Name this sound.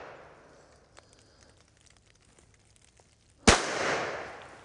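shotgun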